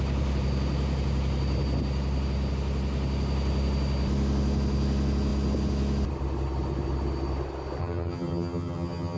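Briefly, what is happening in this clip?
Inboard engine of a small wooden motorboat running steadily under way, heard from on board as a constant low hum.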